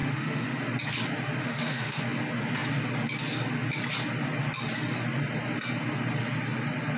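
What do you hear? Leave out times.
Long beans and tempeh stir-frying in a stainless steel wok: a steady sizzle over a low hum.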